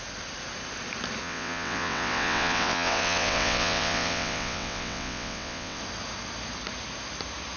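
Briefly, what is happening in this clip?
Tour bus engines labouring along a winding mountain road, with a steady low engine drone.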